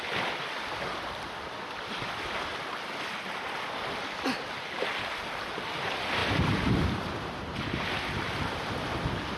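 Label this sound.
ocean waves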